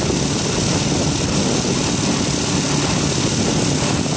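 Motorcycle engine running steadily while riding along a road, with wind noise rushing over the microphone.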